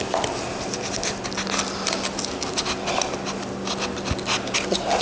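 Butcher's knife cutting and scraping along pork loin rib bones: scattered faint scratches and clicks over a steady low hum.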